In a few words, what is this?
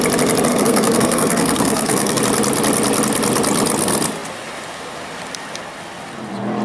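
race boat engine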